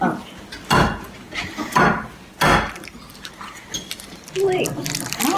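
Three sharp clacks of a plastic Easter egg knocked against a ceramic plate, as if cracking a real egg, about a second apart. A child's voice follows near the end.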